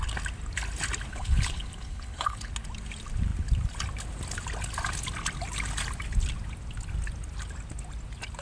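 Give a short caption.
Hands scooping and sloshing in shallow muddy water while feeling for fish.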